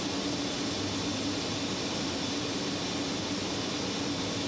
stolzembourg, SEO, hydroelectric powerplant, turbine
Inside the under earth tunnel of the SEO hydroelectric power plant named: Kaverne. The sound of a working turbine.
Thanks to SEO engineer Mr. Schuhmacher for his kind support.
Stolzemburg, SEO, Wasserkraftwerk, Turbine
Im unterirdischen Tunnel des SEO-Kraftwerks mit dem Namen: Kaverne. Das Geräusch von einer arbeitenden Turbine.
Dank an den SEO-Techniker Herrn Schuhmacher für seine freundliche Unterstützung.
Stolzemburg, SEO, centrale hydraulique, turbine
Dans le tunnel souterrain de la centrale SEO que l’on appelle : la caverne. Le bruit d’une turbine qui tourne.
Merci à M. Schuhmacher, le technicien de SEO pour son aimable soutien.